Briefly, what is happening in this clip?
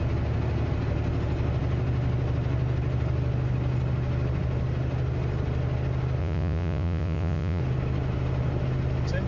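Semi-truck's diesel engine heard from inside the cab while driving, a steady low drone with road noise.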